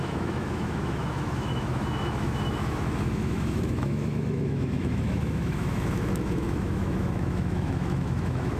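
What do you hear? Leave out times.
A 1990s Chevrolet 1500 pickup's engine running at low speed as the truck rolls slowly.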